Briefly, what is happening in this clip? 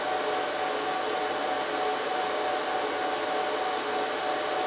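HP ProLiant DL380 G3 server's cooling fans running during its power-on self-test: a steady whir with several steady whining tones on top.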